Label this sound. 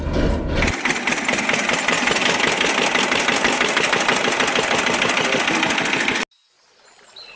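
engine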